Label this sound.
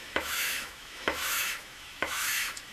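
pastel on paper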